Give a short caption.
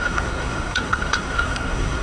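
A scattered series of light, irregular clicks and ticks.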